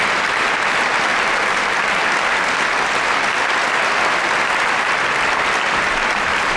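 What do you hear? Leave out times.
Concert-hall audience applauding, a steady, dense clapping that keeps an even level.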